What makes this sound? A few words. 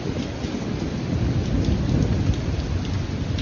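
thunderstorm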